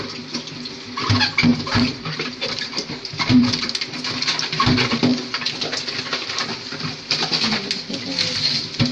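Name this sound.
stirring pot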